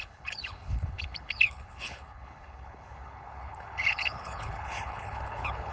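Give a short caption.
A dog chewing a rubber squeaker ball, squeezing out irregular squeaks and drawn-out wheezes from the squeaker.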